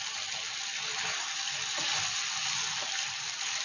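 Sauce-coated fried potatoes sizzling in a nonstick pan with a steady hiss, while a spatula stirs them with soft scraping and squelching.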